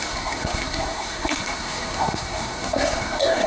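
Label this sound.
sheep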